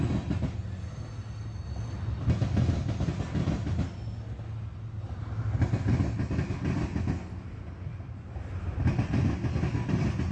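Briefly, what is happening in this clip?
Freight train of covered hopper cars rolling past close by: a steady rumble.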